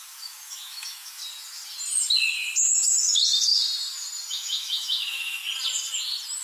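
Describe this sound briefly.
Songbirds singing.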